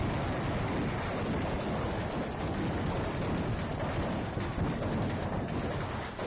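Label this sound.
firecracker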